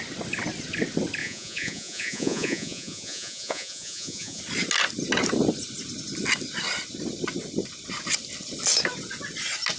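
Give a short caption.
Hand work on timber: a few sharp taps and knocks of a steel try square, pencil and tape measure against wooden boards.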